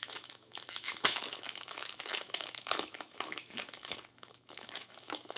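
Shiny plastic booster-pack wrapper crinkling and crackling in irregular bursts as it is worked open and the trading cards are pulled out of it; the crackling stops abruptly at the end.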